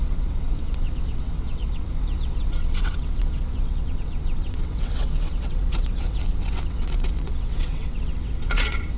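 A steady low hum throughout, with a few short crackles and scrapes from hands working soil and a clay plant pot; the clearest comes near the end.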